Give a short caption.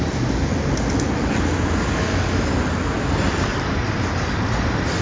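Steady city street traffic noise from passing vehicles.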